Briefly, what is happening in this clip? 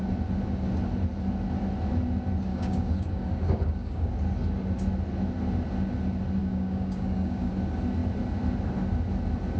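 Train running steadily along the track, heard from inside the driver's cab: a constant low hum and rumble.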